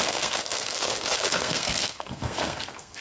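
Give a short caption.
Clear plastic bag crinkling and rustling as it is handled.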